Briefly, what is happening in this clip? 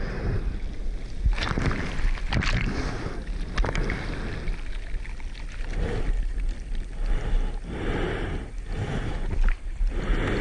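Surf water churning and splashing right at the microphone during a surfing wipeout.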